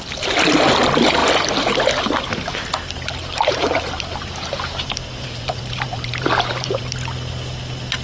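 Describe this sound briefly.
Kayak paddle strokes in the water.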